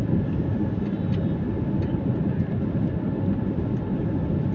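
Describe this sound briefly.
Cabin noise inside a jet airliner climbing after takeoff: a steady low rumble of the engines and rushing airflow, with a faint steady whine.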